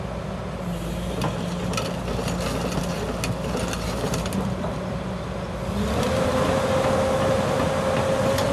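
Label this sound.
excavator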